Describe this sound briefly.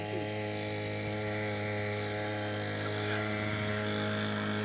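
Petrol brush-cutter engine running at a steady speed and pitch, driving an outboard propeller attachment that pushes an inflatable boat along.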